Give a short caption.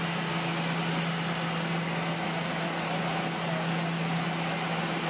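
Aircraft pushback tug's engine running steadily while it tows an Airbus A340-300 by a towbar on the nose gear. It makes a constant low hum over a steady hiss of ramp noise.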